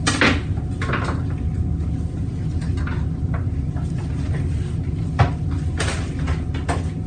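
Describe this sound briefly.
Boning knife and bone-in ham being worked on a cutting board: scattered knocks and clicks.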